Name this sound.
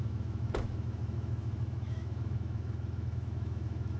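pickup truck engine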